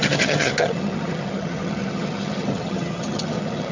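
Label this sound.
knife chopping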